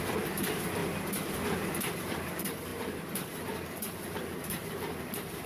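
Paper bag making machine running, a steady mechanical clatter with a sharp clack repeating evenly about one and a half times a second.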